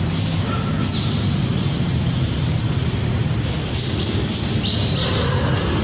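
Short, high-pitched chirping calls in scattered clusters, some sliding down in pitch, over a steady low outdoor rumble.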